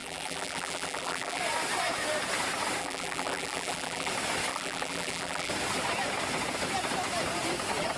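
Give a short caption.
Small horse-treadmill-powered grain separator running as sheaves are fed through it: a steady, dense mechanical clatter and rattle.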